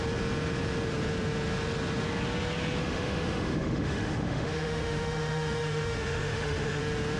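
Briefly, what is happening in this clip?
Onboard sound of a Sportsman micro sprint car's motorcycle engine running hard at high revs through the laps, a loud, steady, high-pitched note that wavers a little with the throttle.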